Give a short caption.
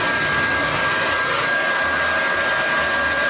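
Hand-held hair dryer blowing steadily with a high whine over its rushing air.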